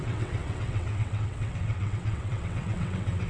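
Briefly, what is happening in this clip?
Yamaha XS650's air-cooled parallel-twin engine idling steadily, running after a cold start following two weeks unused.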